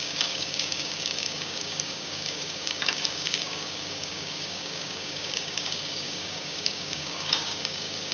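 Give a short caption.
Kuzhi paniyaram batter frying in oil in the cups of a paniyaram pan: steady sizzling. A metal spoon clicks against the pan now and then as the balls are turned.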